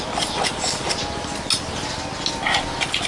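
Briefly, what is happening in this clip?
Small birds chirping here and there, with light clicks and scrapes of a knife peeling the skin of a green mango.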